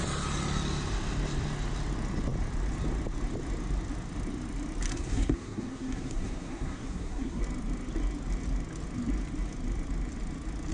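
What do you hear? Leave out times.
Continuous rumbling outdoor noise of riding along: wind buffeting the microphone with road and vehicle noise, heaviest in the low end and with no let-up.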